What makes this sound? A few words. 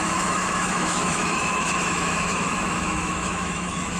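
truck engine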